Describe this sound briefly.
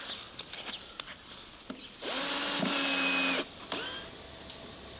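Wooden planks being handled and knocked against each other, with several sharp knocks.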